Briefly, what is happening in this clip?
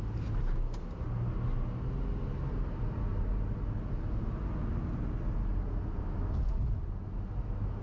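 In-cabin drive noise of a 2020 Honda Pilot with its 3.5 L V6: a steady low rumble of engine and tyres on the road. A few short thumps are mixed in.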